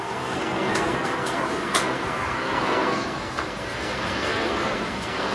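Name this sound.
airplane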